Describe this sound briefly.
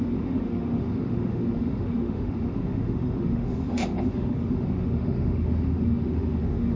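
A steady low rumble and hum, with a few faint, brief clicks scattered through it.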